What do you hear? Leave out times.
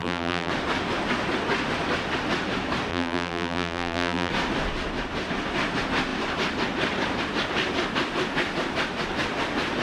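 Steam-hauled passenger train running, heard from an open carriage window: a steady loud rumble and clatter of wheels on the rails.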